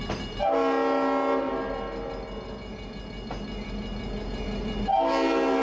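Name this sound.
train horn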